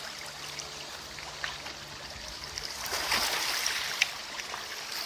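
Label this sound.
boat wake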